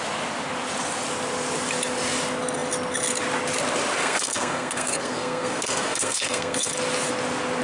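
Pebbles and shingle on the foreshore clinking and crunching as a trowel scrapes among them, with scattered sharp clicks between about one and a half and seven and a half seconds in, over a steady low hum and hiss.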